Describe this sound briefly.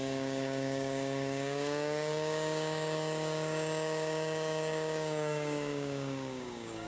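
Portable fire pump's engine running at high revs, feeding water through the hoses to two jets.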